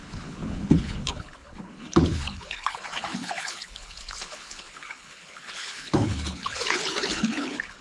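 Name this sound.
canoe paddle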